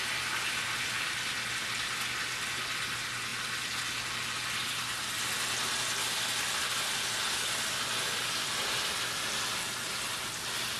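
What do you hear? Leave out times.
Rib-eye steak sizzling in butter and olive oil in a frying pan, held on its edge with tongs to sear the fat side.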